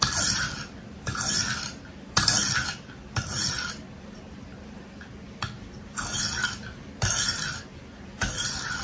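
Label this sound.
knife sharpener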